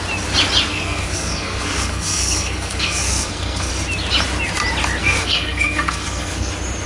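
Small birds chirping, with scattered rustles and soft knocks as a rifle and its cloth cover are handled, over a steady low rumble.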